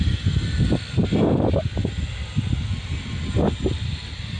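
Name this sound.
wind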